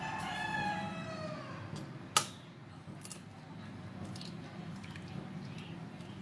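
A rooster crows for about two seconds. Then comes one sharp tap, the loudest sound, and a couple of fainter taps as an egg is cracked against a fork.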